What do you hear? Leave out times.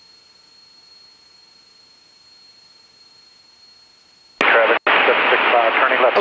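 Aircraft headset radio and intercom feed between transmissions: a faint steady hiss with a thin high electrical whine, and no engine heard.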